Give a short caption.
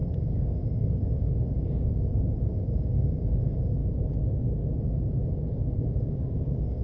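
Steady low rumble inside the cabin of a McDonnell Douglas MD-88 airliner descending on approach: airflow over the fuselage and the jet's rear-mounted Pratt & Whitney JT8D engines, with a faint high whine held above it.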